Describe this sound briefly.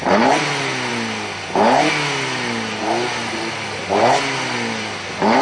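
Rally car engines.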